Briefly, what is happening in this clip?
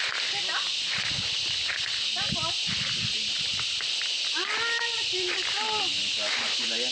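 Steady high-pitched drone of insects.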